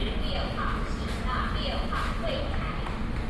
大同醫院, Kaohsiung City - In the hospital lobby
In the hospital lobby